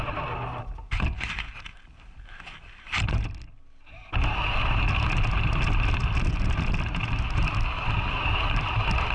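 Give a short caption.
Battery-powered RC 4x4 truck's electric motor and gears whining as it drives through snow, heard from a camera riding on the truck, with heavy rumbling as the chassis jolts over the snow.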